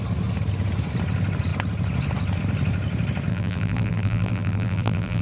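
Open fire of dry reeds and straw burning under grilling fish, with scattered sharp crackles and snaps over a steady low hum.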